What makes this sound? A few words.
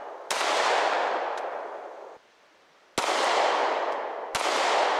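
pistol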